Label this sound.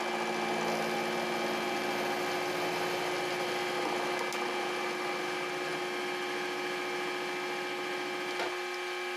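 milling machine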